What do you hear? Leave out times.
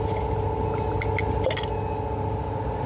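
Metal tool clicks and clinks as a spark plug is turned in with a socket and extension down a spark plug well.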